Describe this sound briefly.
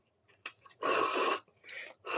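Person slurping curry cup noodles, three hissy slurps drawing air in with the noodles and broth.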